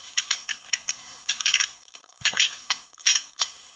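Computer keyboard being typed on, faint: short runs of key clicks with brief pauses between them as a password is entered.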